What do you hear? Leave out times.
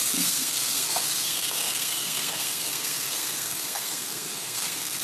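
Marinated chicken sizzling on a hot electric grill plate: a faint sizzle from the first piece.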